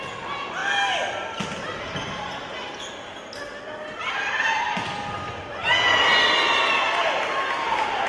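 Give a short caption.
Indoor volleyball gym sounds: overlapping voices and shouts echoing in a large hall, with ball bounces.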